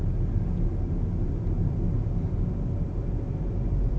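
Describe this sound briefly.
Steady low rumble of a car's engine and tyres on the road, heard from inside the cabin while driving.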